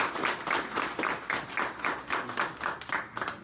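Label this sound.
applause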